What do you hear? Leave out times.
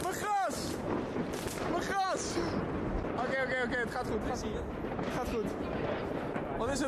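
Consumer fireworks going off in a box on a lawn.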